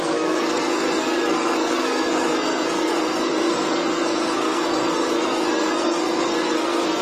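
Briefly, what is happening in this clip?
Milling machine spindle running steadily while a small end mill cuts the jaw lip of a steel lathe parting blade, a constant machine hum with a few held tones.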